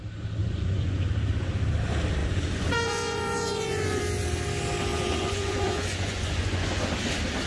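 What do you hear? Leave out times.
An express train running through the station at full speed. The locomotive's air horn sounds long.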